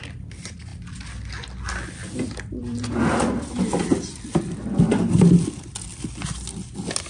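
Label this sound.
handling noise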